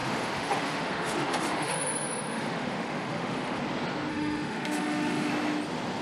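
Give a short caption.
Steady machinery noise from automated engine-assembly cells.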